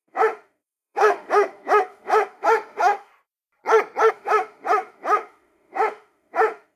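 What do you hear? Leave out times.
A dog barking.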